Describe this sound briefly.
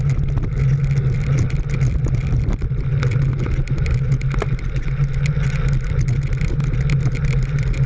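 Steady drone of a vehicle engine running at an even cruising speed, with road and wind noise.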